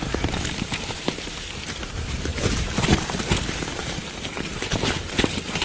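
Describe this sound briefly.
Mountain bike descending a dry, leaf-covered dirt trail: the tyres crackle and rustle over the leaves, with sharp clicks and knocks from the bike over bumps and a low rumble of wind on the microphone that swells and fades.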